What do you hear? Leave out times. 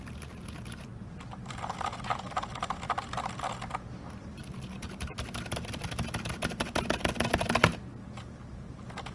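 Typing on mechanical keyboards fitted with Zilents and Gazzew Boba U4 silent tactile switches: several bursts of fast, muted keystrokes with short pauses between them.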